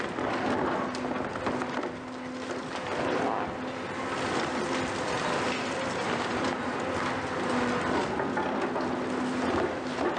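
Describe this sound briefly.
Caterpillar 390F excavator's C18 diesel engine running with a steady hum while its hydraulic demolition crusher bites into a concrete slab, with continuous cracking and crunching of concrete and clattering of rubble and rebar falling onto the debris pile.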